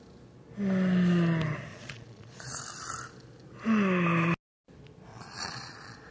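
Pretend snoring voiced by a person: two drawn-out snores that each slide down in pitch, with a breathy in-breath between them. The second snore cuts off suddenly.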